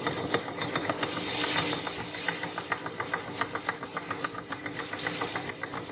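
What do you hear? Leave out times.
Meat grinder running and crushing crunchy cookies, pushing the crumbs out through its plate: a steady mechanical hum with rapid, even rattling.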